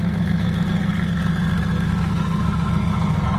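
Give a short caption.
Mercedes-AMG GT S's twin-turbo 4.0-litre V8 idling steadily.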